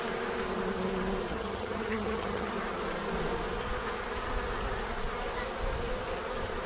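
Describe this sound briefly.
Many honey bees buzzing as they fly around a feeder tray: a steady hum of wingbeats that swells louder several times as single bees fly close past.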